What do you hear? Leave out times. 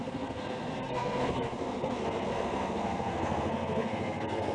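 Heavy-lift logging helicopter hovering overhead on a longline, its rotors and turbine engines making a loud, steady drone.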